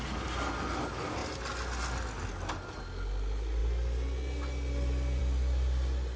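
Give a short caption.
Caterpillar 906 compact wheel loader's diesel engine working as it pushes snow, its rumble rising and falling with the throttle.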